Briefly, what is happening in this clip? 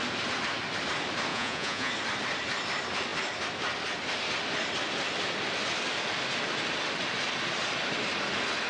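Freight cars rolling past: a steady rumble and clatter of steel wheels over the rails.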